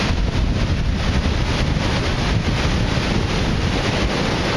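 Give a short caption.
Heavy storm surf breaking and churning around pier pilings, with strong tropical-storm wind buffeting the microphone in a steady, continuous rush.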